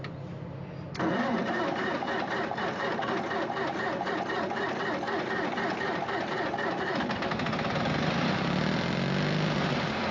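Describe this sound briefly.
Engine of a 1950s Caterpillar D6 cable dozer starting up.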